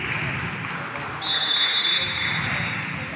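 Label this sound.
whistle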